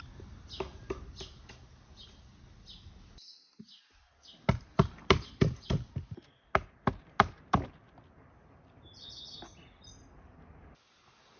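A quick run of about a dozen sharp knocks on a wooden board, three or four a second, as plums are struck and crushed on the board to split them. A short bird chirp follows.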